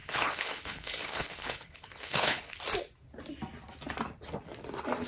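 An activity-kit packet being torn open and its wrapping crinkled by hand: irregular rustling and tearing, loudest about two seconds in.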